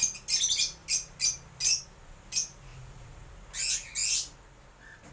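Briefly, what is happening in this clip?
Cockatiels giving a run of short, sharp calls.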